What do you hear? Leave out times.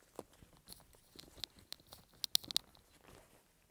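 Plastic side-release buckles and nylon webbing straps of a chest-therapy vest being fastened and adjusted: scattered sharp clicks and short rubbing sounds.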